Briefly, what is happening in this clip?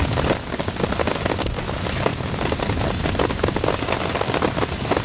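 Rain falling steadily on a tarp overhead, an even hiss of drops on the fabric.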